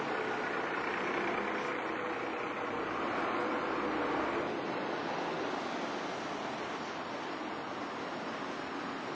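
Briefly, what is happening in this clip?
Diesel buses passing close on a wet street: engine sound mixed with the hiss of tyres on wet tarmac, swelling several times as each bus goes by.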